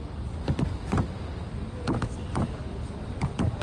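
Punches landing on an upright striking post in a run of sharp hits, several coming in quick pairs like combinations, over a steady low background hum.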